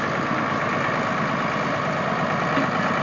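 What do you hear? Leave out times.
Case 1070 Agri-King tractor's six-cylinder diesel engine running steadily while its front loader and hay grapple work a stack of small square hay bales.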